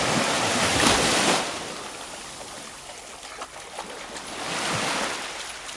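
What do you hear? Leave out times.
Small sea waves washing in over the shallows in two swells.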